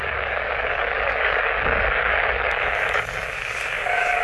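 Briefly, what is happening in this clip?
Portable FM radio receiver hissing with static between stations as it is tuned.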